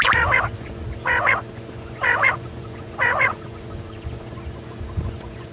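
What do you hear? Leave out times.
Quail calling.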